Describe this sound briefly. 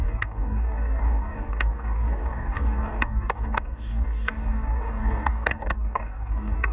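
Wind buffeting the microphone of a GoPro on a moving bicycle, a steady low rumble, with scattered sharp clicks and rattles throughout.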